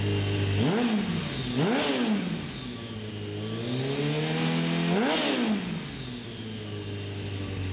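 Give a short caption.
Honda CBR1100XX Blackbird's inline-four engine idling, with about eight quick throttle blips that rise and fall back to idle, in two clusters with a steady idle between them.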